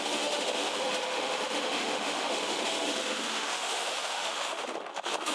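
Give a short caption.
Cessna 152's four-cylinder Lycoming engine and propeller running steadily in flight, heard inside the cabin with heavy airflow noise.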